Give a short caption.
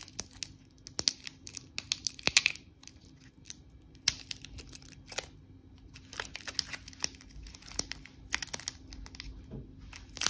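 Thin plastic candy-bar wrapper crinkling and tearing as it is peeled open by hand, in many short crackles.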